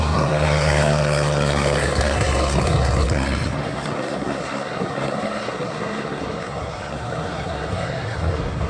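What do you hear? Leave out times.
Single propeller engine of a Klemm L-25H ultralight replica in flight. It makes a low pass with the pitch falling as it goes by.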